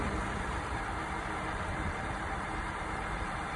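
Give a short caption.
Diesel engine of a Volvo 8x4 grab tipper running steadily while it drives the truck's hydraulic loading crane and grab.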